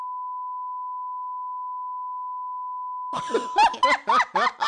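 A censor bleep: one steady, high, pure tone lasting nearly four seconds that covers a swear word, then cuts off as laughter and talk break in over its end.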